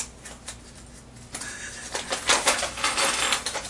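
Small plastic figure pieces clicking, then a foil blind bag crinkling and rustling as it is handled, denser from about one and a half seconds in.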